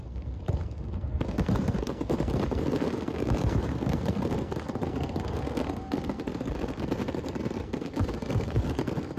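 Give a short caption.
Fireworks display.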